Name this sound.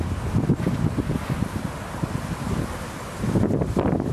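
wind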